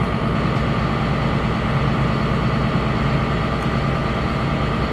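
Motor yacht's engines running steadily under way, a constant low drone, with wind buffeting the microphone.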